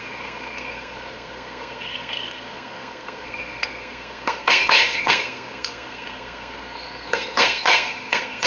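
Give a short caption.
Hammer blows on a yard wagon wheel's metal hub and axle while the wheel is being secured.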